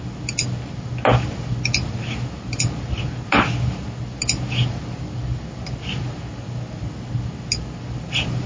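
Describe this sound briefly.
Scattered clicks of a computer pointing device, singles and a few quick pairs at irregular intervals, over a faint low steady hum.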